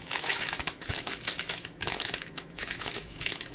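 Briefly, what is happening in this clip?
Clear plastic packaging bags crinkling and rustling as accessories are handled.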